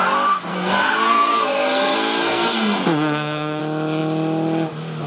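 Renault Clio's engine revving hard, its pitch climbing and dropping several times in quick succession, then dropping sharply about two and a half seconds in and falling slowly as it eases off.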